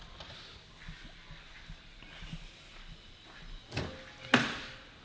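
Light knocks and clicks from handling the car's boot and rear-seat fittings. Then two solid thumps about three and a half and four seconds in, the second the louder, as a panel or latch is shut.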